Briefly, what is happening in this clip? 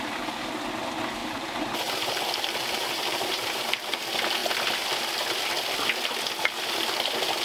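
Water running steadily.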